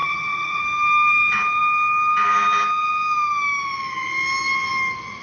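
Fire engine siren sounding loudly at a steady high pitch, with two short horn blasts about one and a half and two and a half seconds in. About three and a half seconds in, the siren's pitch drops a little as the 2003 Pierce Enforcer pumper goes past.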